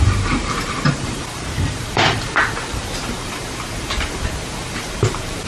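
A few sharp knocks over a quiet background, the loudest about one and a half seconds in with a second just after it, and two fainter ones later.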